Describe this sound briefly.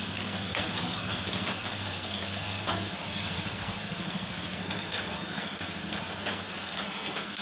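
Chicken inasal skewers sizzling on a grill: a steady hiss with frequent sharp pops and crackles.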